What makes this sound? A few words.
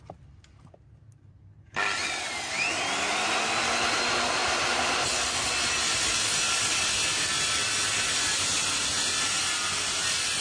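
circular saw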